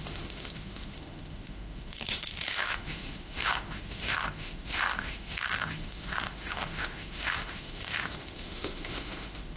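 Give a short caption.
Dry soap curls crunching and crackling as they are broken apart, in irregular crisp bursts.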